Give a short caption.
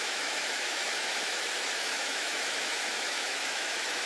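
River water rushing steadily: an even, unbroken hiss.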